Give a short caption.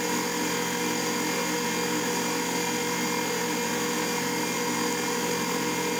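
Bridgeport milling machine running a 3/8-inch end mill through bar stock to cut a slot: a steady whine made of many fixed tones.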